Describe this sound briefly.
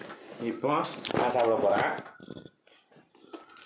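People talking.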